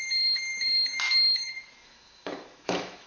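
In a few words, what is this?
Geiger counter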